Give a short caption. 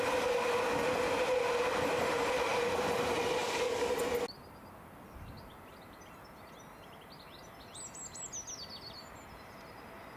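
Stadler FLIRT electric multiple units (VR Class Sm5) running on the line.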